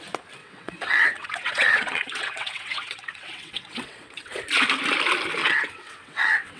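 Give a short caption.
Crows cawing, about five short calls spread through the stretch.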